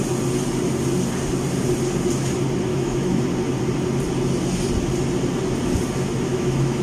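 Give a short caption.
Steady hum of a room air conditioner running: a low drone with a faint high hiss, unchanging throughout.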